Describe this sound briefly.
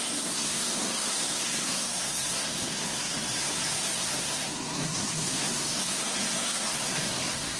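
Pressure washer's engine running steadily, with the hiss of high-pressure water spraying from a 14-inch B.E. Whirlaway surface cleaner onto concrete.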